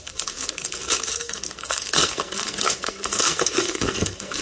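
Cellophane wrapper of a 2021 Mosaic Football cello pack of trading cards being torn open and crumpled by hand: a dense, irregular crinkling crackle.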